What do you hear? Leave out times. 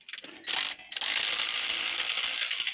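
A few light metallic clicks.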